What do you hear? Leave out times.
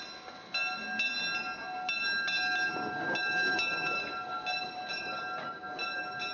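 Steam locomotive's bell ringing over and over, each stroke ringing on into the next, over the noise of the engine and cars rolling past.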